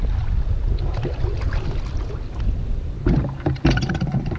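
Canoe moving through shallow creek water, with wind rumbling on the microphone throughout. There are scattered light splashes and knocks, bunched together a little past halfway.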